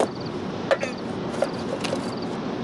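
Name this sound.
crickets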